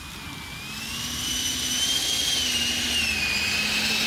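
Electric ducted fan of an HSD F-16 Thunderbird RC jet (105 mm fan on 12S power) whining as the model taxis in on grass. It grows louder from about a second in as it nears, and its pitch rises and dips a little with the throttle.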